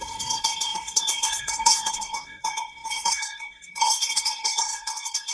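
A small metal goat bell shaken by hand, ringing in quick, irregular clanks, with a brief pause about two-thirds of the way through.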